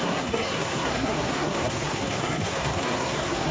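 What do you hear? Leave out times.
Go-kart engine running hard and loud, its pitch rising and falling with the throttle.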